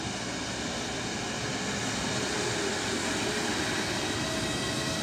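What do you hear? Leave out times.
Siemens Vectron electric locomotive running light, with no train behind it, growing steadily louder as it approaches and passes.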